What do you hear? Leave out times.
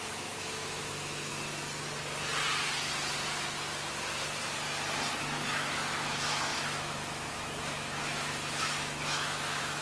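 Pressure washer at work: a steady motor hum under the hiss of the high-pressure water jet striking a car's bodywork, the spray noise swelling louder in several spells.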